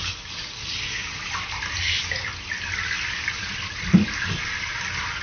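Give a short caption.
Handheld shower head spraying water over a chihuahua and into the plastic basin it stands in: a steady hiss of spray with splashing.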